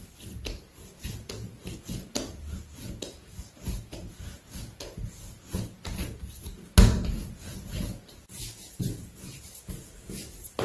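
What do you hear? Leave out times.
Yeast dough being kneaded by hand on a floured stainless steel worktop: soft rubbing and irregular light taps as it is pressed, rolled and folded.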